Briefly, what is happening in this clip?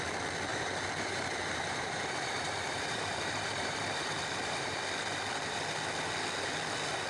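Small electric bowl chopper's motor running steadily under load, its blades blending chillies, garlic and stock into a smooth liquid purée.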